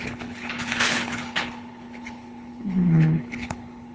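Coins being handled: a clinking, rattling burst about a second in and a few light clicks. A short hummed voice sounds around three seconds in, over a steady low hum.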